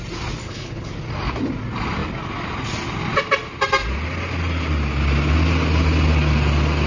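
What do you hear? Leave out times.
Heavy diesel truck engines running under load as one truck tows another through mud on a cable.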